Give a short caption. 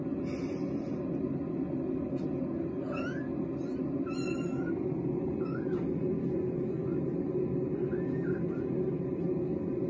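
A very young kitten mewing.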